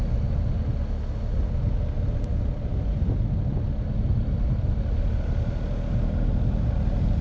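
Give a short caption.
BMW R1250GS boxer-twin engine running during a ride, heard as a steady low rumble with road noise and a faint steady hum.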